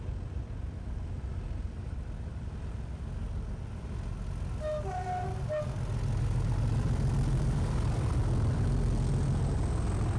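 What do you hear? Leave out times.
Two Class 37 diesel locomotives with English Electric 12CSVT engines approaching under power and passing close by, their engine rumble growing steadily louder.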